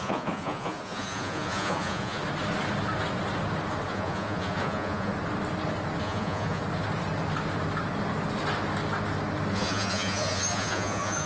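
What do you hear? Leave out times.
Demolition excavators' diesel engines running steadily, with short high-pitched metal squeals and scrapes and occasional crunches and knocks of breaking concrete and steel.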